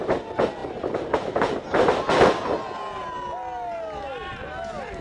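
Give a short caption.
Wrestling ring: a rapid series of thuds and slaps as wrestlers strike each other and hit the canvas.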